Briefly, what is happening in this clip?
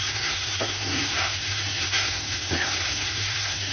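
Slotted spatula stirring and scraping poha (flattened rice) with diced potato, onion and peanuts around a nonstick frying pan, over a steady frying sizzle.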